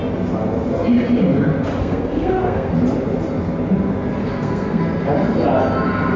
dresden airport, gambling & internet joint.
recorded apr 26th, 2009.
Eads EFW, Dresden, Germany